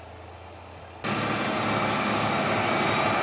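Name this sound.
vehicle engine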